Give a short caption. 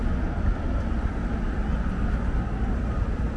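Outdoor street ambience: a steady low rumble of wind on the microphone mixed with distant road traffic.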